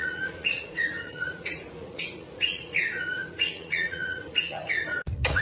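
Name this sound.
cockatiel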